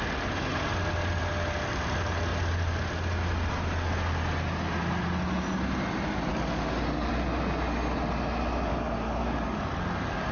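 2007 BMW 328i's 3.0-litre inline-six idling steadily, heard from over the open engine bay.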